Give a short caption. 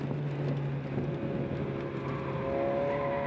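Nissan B13's 1.6-litre GA16 four-cylinder engine, heard from inside the cabin at full throttle on track.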